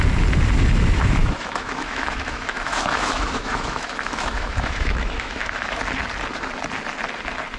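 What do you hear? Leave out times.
Mountain bike riding on a gravel track.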